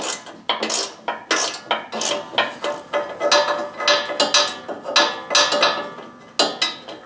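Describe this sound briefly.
Hand tools working a shear bolt loose from the auger of a Honda HSS1332 snowblower.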